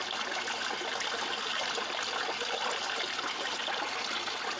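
Water trickling steadily over a DIY miller table, a thin sheet running down the sloped deck and off its end while black sand concentrate washes through it.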